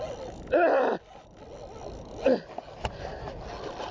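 A man groaning with effort while straining against a hooked fish on a bent rod: one loud, drawn-out groan about a second in and a shorter one past the middle. A single sharp click follows about three seconds in.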